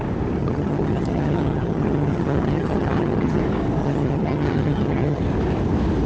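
Long deep-level metro escalator running: a steady rumble with a faint clatter from the moving steps and machinery.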